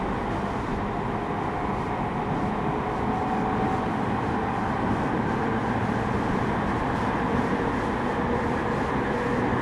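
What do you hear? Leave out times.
Running sound of a JR East 209 series 500-subseries electric train heard from inside the car: a steady rumble of wheels and running gear on the rail, with the car's air conditioning running. The sound grows gradually louder, and faint tones shift in pitch.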